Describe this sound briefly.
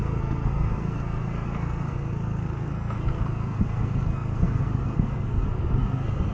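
Motorcycle engine running steadily at low, even speed, heard from on the bike.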